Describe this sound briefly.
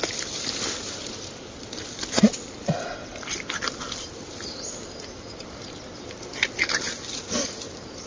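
A few faint, scattered wet cutting and rustling sounds as a knife works inside a black bear carcass during field dressing.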